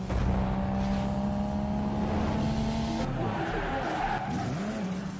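Car tyres squealing in a skid, with the engine running. The sound changes about three seconds in and fades away over the last second or so.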